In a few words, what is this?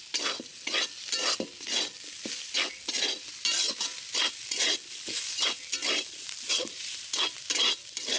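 spatula stirring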